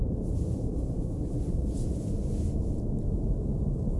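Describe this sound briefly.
A low, steady rumbling drone, with a faint hiss swelling in and out above it.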